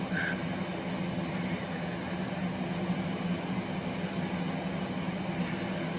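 Steady low mechanical hum of room background noise, unchanging throughout, with no speech.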